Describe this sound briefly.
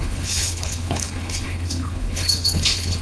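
Soft scuffling, pawing and light knocks as a puppy and a lop rabbit tussle on a plush dog bed and the rabbit hops off onto the carpet.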